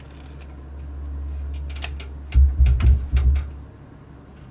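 A PC test bench carrying a mounted motherboard being shifted and turned around on a desk: a low rumble, then a cluster of heavy bumps and knocks about two and a half to three and a half seconds in, with a few light clicks.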